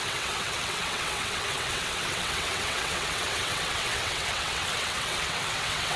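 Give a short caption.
Water jets of a large public fountain splashing into the basin.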